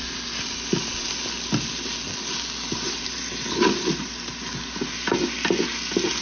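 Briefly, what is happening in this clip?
Sliced onions, tomato and spice masala frying in oil in a stainless steel pot while a wooden spatula stirs them.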